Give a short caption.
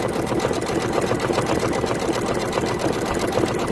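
Computerized embroidery machine running steadily.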